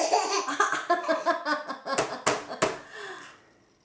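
A baby laughing in quick high-pitched bursts, then three sharp slaps of her hands on a plastic high-chair tray a little past the middle.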